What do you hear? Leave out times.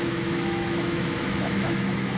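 Cabin noise inside a Boeing 787 on the ground: a steady engine and airflow hum.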